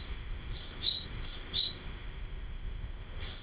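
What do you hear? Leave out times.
Small birds singing and calling.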